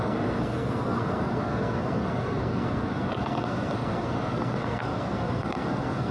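Boeing 737 MAX 8's CFM LEAP-1B jet engines at takeoff thrust, a steady, muffled rumble heard through terminal glass. Several sharp clicks come in the second half.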